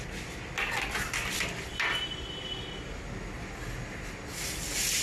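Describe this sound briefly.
A clear plastic pattern ruler and marker handled on drafting paper.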